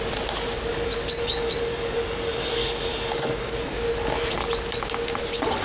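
Small songbird calls: four short falling notes about a second in, then a brief, very high, thin series. Near the end comes a quick flurry of small splashes and clicks as a common redstart wades into a shallow pool to bathe. A steady faint hum runs underneath.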